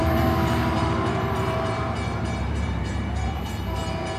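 Departing passenger train led by an EMD F59PH diesel locomotive, its engine drone and rail rumble fading steadily as it pulls away; the pitched engine tone dies down about halfway through.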